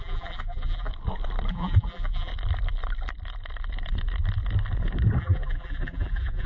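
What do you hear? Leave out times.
Underwater sound picked up by a camera in its waterproof housing.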